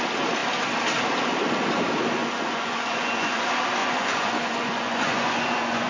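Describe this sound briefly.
Diesel engine of a rail-mounted track-maintenance machine running steadily under load.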